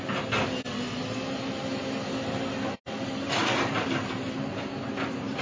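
JCB tracked excavator's diesel engine running steadily under load as its bucket pushes a large boulder over the ground, with a few short knocks from the rock and bucket.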